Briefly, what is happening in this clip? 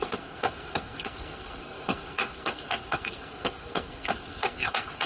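About sixteen sharp knocks on split-bamboo slats in irregular runs, as the slats of a bamboo well lining are tapped into place.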